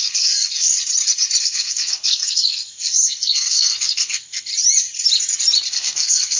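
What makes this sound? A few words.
small birds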